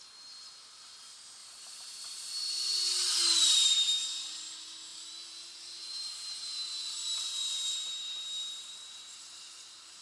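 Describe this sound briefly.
Radio-controlled model aircraft flying overhead, its motor giving a steady high-pitched whine that waxes and wanes as it circles.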